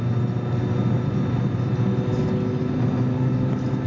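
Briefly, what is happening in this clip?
Airbus A320-232's IAE V2500 engines running at low power, heard inside the cabin from a window seat over the wing: a loud, steady hum with several tones whose pitch drifts slowly up and down.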